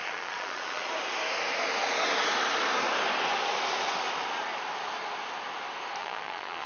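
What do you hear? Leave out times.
The massed sound of a huge flock of birds wheeling overhead, a dense rushing wash of countless calls and wingbeats.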